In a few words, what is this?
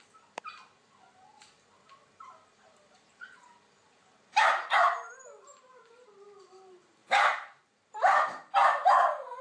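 dog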